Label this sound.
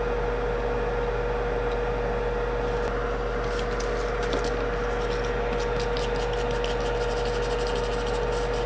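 circuit board cleaning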